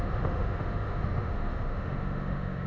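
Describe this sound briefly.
Motorcycle engine running steadily while riding at road speed, mixed with a steady rumble of wind and road noise.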